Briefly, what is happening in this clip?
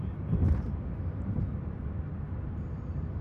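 Steady low rumble of a car in motion, heard from inside the cabin, with a few brief louder bumps.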